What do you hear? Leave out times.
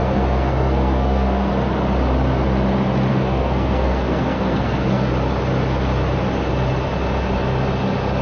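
Tractor engine running steadily under load while pulling and driving a multi-deck rotary mower through grass.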